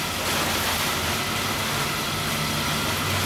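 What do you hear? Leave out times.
Melted margarine sizzling in a pan on the stove.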